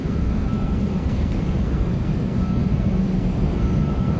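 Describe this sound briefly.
Air handling units in a chilled-water HVAC plant running steadily: an even mechanical drone with a low hum and a faint high whine over it.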